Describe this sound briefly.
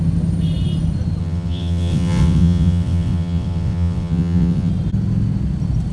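Several Harley-Davidson V-twin motorcycles rumbling along at low speed.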